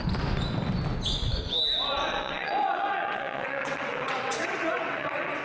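Basketball being dribbled on a gym floor with sneaker squeaks, then a shrill referee's whistle about a second in stopping play. Men's voices calling out on the court follow, over a low rumble that stops about one and a half seconds in.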